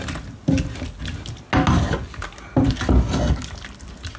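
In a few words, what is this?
stirring spoon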